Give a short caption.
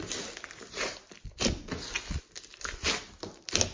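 Hands squeezing, stretching and folding a large lump of glossy slime.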